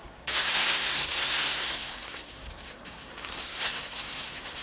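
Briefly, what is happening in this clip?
Plastic bag and paper towel rustling and crinkling as they are handled, in several irregular bursts with small clicks and taps between.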